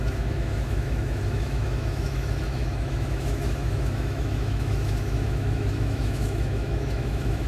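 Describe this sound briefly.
A large engine running steadily with a low rumble, with asphalt rakes scraping through loose hot-mix asphalt.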